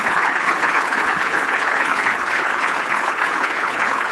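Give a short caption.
Audience applauding: dense, steady clapping from many hands, holding at an even level throughout.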